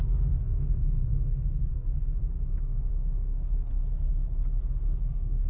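Car driving in slow traffic, heard from inside the cabin: a steady low rumble of engine and road noise.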